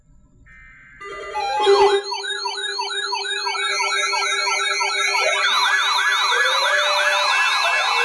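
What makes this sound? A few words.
weather radio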